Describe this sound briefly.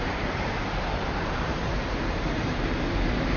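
Passenger train of 25Z coaches rolling past, a steady rumble and rush of wheels on rails.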